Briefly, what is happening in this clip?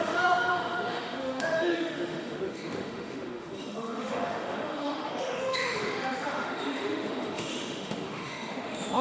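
A handball bouncing on a wooden sports-hall floor as it is dribbled and played, the knocks echoing in the hall.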